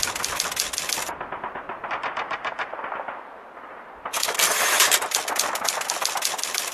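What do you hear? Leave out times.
Typewriter keys clacking in two fast runs of keystrokes, with a softer run of clicks between them.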